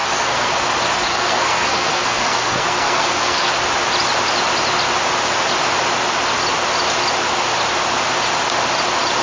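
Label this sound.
outdoor ambience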